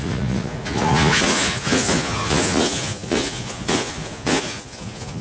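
Boxing gloves striking heavy punching bags: an irregular series of sharp thuds, at times two or three a second.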